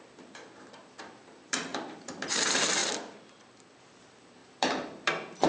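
Cordless drill/driver running in short bursts as it backs out the T30 Torx screws holding the fuel filler housing to the pickup bed: one run of about a second near one and a half seconds in and two shorter runs near the end, with light clicks of handling before.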